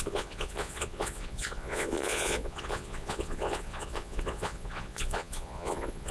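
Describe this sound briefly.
Close-miked eating sounds: steady wet chewing and crunching of kimchi stew with rice.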